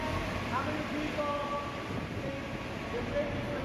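A Kubota RTV utility vehicle's engine running steadily as the vehicle creeps forward, with people's voices talking over it.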